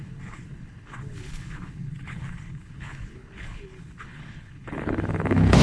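A motor vehicle's engine runs steadily as it comes along a snowy track. About five seconds in, a much louder rushing noise rises and holds for about two seconds.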